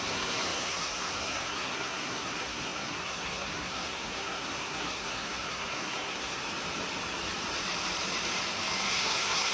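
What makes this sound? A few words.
motorcycle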